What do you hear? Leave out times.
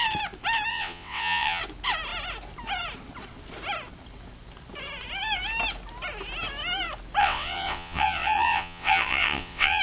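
Three-day-old Rat Terrier–Chihuahua cross puppies crying while they nurse.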